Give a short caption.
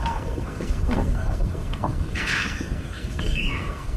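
Chickens clucking while feeding: a string of short clucks and chirps.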